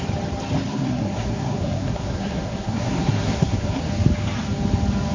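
A steady mechanical drone from a running motor, with a low rumble under an even hum, and a couple of faint ticks about three and four seconds in.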